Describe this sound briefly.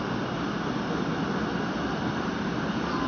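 Busan Metro Line 3 subway train running through a tunnel, heard from inside the train: a steady rumble of wheels on rails that grows slightly louder as it goes.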